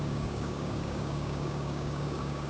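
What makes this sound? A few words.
engine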